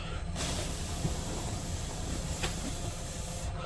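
Spray of CA kicker (cyanoacrylate glue accelerator) hissing steadily for about three seconds, starting about half a second in, to set freshly applied CA glue in a joint.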